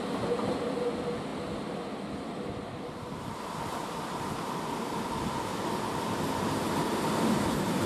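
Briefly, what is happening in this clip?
Freight train passing behind PKP Cargo ET41 electric locomotives, with a steady hum and wagons rumbling on the rails.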